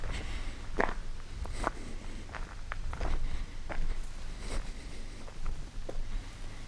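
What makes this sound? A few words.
footsteps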